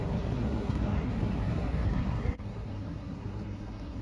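City street noise: a steady rush of traffic. It drops to a lower level at a cut about two and a half seconds in.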